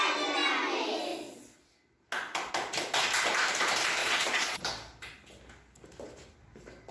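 Children's voices reciting together fade out, then many hands clap in a small room. The applause is dense for a couple of seconds, then thins to scattered, quieter claps.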